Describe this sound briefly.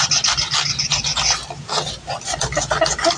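Scissors cutting through construction paper: a quick run of snips with the paper rustling and scraping.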